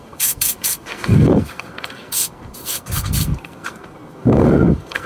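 Several short hisses from an aerosol spray can, with rubbing and a few dull thumps from hands and the can working against the car's underside. The loudest are the thumps about a second in and again about four seconds in.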